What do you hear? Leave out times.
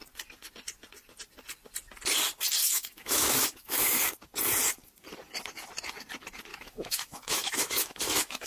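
Close-up eating sounds: noodles and spicy broth taken in from a spoon and chopsticks, wet chewing, and utensils scraping a ceramic bowl, in irregular bursts.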